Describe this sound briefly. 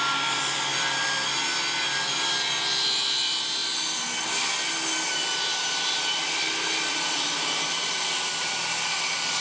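Small table saw running with its blade square to the table. A hardwood post cap held in a jig is fed past it to cut a 10-degree bevel along one edge.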